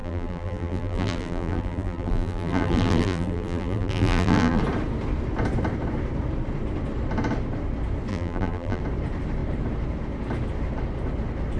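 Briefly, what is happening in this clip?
Mercedes-Benz O405GN² articulated city bus driving, heard from on board.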